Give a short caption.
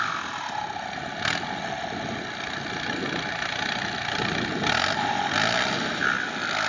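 Kubota M6040SU tractor's diesel engine running while the tractor pushes mud with its front blade through a flooded paddy.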